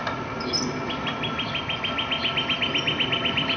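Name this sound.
bird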